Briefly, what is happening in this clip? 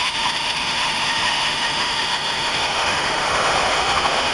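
Sound-fitted model diesel locomotive's DCC sound decoder playing a diesel engine running, through the model's small speaker.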